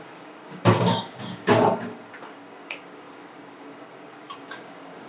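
Two loud clattering knocks a little under a second apart, from metal cookware being set down and handled, followed by a few light clicks.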